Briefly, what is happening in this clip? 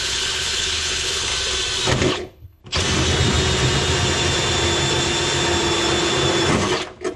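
Cordless drill boring a hole through the boat's sheet-aluminium bulkhead.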